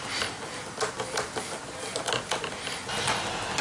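Small screwdriver working the servo screws of a PVC camera mount: scattered sharp clicks and taps of metal on plastic, the loudest about a second in.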